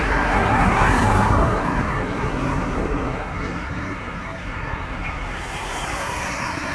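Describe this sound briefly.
Street traffic.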